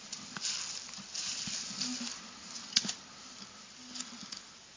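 Footsteps swishing through dry grass and leaf litter while a metal detector is swept over the ground. The detector gives three short low beeps about two seconds apart, and there is one sharp click about three seconds in.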